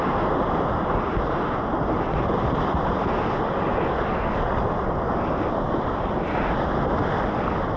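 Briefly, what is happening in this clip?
Rushing whitewater of a standing river wave heard from a surfboard riding it, with wind buffeting the action camera's microphone.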